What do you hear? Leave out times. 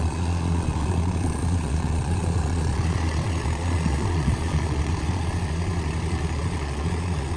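Farm tractor diesel engines running in deep mud, a steady low engine note.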